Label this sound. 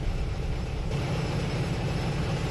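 ship machinery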